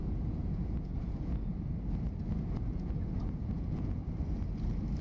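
Steady cabin noise inside an Airbus A320 descending on approach: an even, deep rush of airflow and engine noise heard through the fuselage.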